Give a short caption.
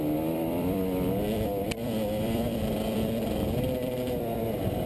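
Dirt bike engine running under way, heard from the rider's helmet, its pitch repeatedly rising and falling with throttle and gear changes.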